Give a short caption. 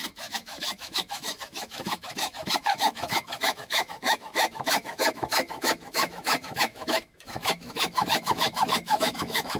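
Hand saw cutting through 4-inch thin-wall PVC pipe in quick, even back-and-forth strokes, sawing off the pipe's bell end.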